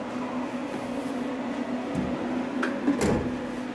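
Steady low hum from the photopolymer processing unit, with a soft knock about two seconds in and a louder clatter a little after three seconds as the clear plastic film negative is lifted off the exposed sheet.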